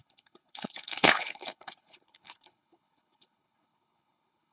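A trading card pack's wrapper being torn open: a burst of crinkling about a second in, with one loud crack, then a few soft crinkles and clicks before it goes quiet.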